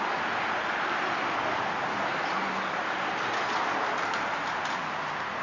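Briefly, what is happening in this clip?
Street traffic noise: a steady wash of passing cars.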